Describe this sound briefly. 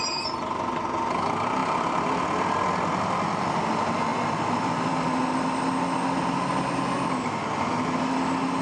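Detroit Diesel Series 50 diesel engine of a 1996 Nova RTS transit bus heard from on board while driving.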